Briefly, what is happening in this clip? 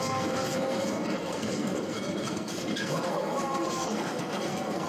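Homemade propane-fired coffee roaster running: steady burner and drum-drive noise.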